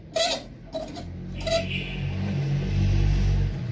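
Clothes hangers clicking and sliding on a metal wardrobe rail as hanging clothes are pushed along and rearranged: three sharp clicks in the first two seconds, the loudest about half a second in. This is followed by a longer rustle of fabric being handled.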